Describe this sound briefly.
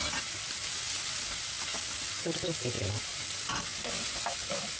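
Rice frying in hot oil with a steady sizzle.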